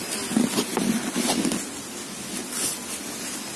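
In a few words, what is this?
knitting needles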